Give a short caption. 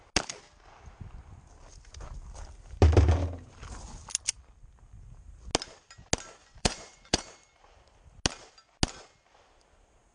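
Semi-automatic pistol firing a long string of shots at steel targets.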